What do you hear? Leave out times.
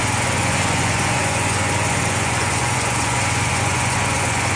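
Steady drone of a zero-turn mower engine towing a spring-tine dethatcher.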